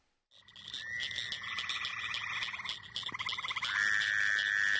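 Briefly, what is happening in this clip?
Fowler's toads calling.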